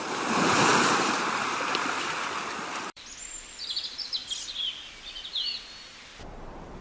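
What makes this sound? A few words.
ocean waves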